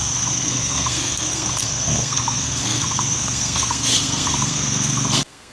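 Forest background: a steady high-pitched insect drone, with an animal repeating short clusters of quick notes about twice a second. Both cut off abruptly near the end, leaving near silence.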